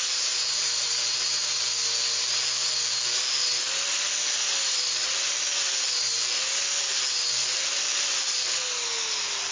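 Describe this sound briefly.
Angle grinder grinding a weld bead down on steel plate, its motor whine dipping and recovering again and again as the disc is pressed into the metal.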